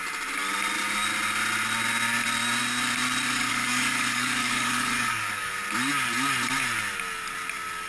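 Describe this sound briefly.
Yamaha Blaster ATV's single-cylinder two-stroke engine running under way.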